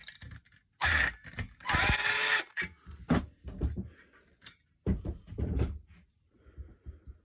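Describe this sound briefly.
A screwdriver working bolts out of a small two-stroke brushcutter engine and metal engine parts being handled.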